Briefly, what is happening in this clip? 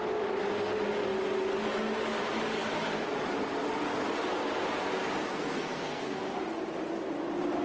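Several dirt-oval race trucks running hard around the track together. Their engine note rises and falls as the pack goes through the turns and down the straights.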